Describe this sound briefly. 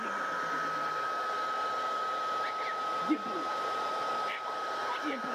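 A loud, steady rushing noise with a thin, steady whine running through it. Three short voice sounds come through it.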